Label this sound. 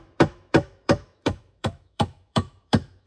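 tarp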